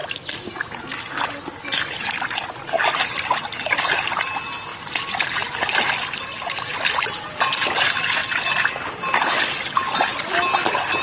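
Hands groping and feet wading in shallow muddy water, with irregular small splashes, drips and trickles of water and mud.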